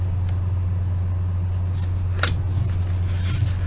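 Trading cards handled between reveals: a faint click about half a second in, a sharper click near the middle, and a soft rustle of card stock later on. A steady low hum runs underneath.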